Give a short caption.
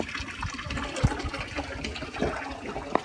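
Steady rush of running water.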